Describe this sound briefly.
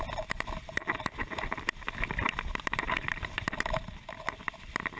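Mountain bike descending a rough trail covered in fallen leaves: a dense, irregular run of rattles and knocks from the bike over the hiss of tyres rolling on leaves and dirt.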